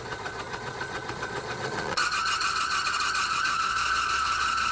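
Timken extreme pressure test machine running with the steel test bearing pressed against its rotating race in motor oil. A fast rattling chatter grows louder, then about two seconds in a steady high-pitched metal-on-metal squeal sets in, the sign of the oil film failing and the bearing surfaces scoring under the load.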